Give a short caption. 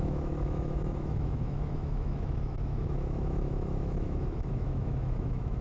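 Yamaha R15's single-cylinder engine running steadily while the bike is ridden, its pitch shifting slightly a few times, over a heavy low wind rumble on the bike-mounted microphone.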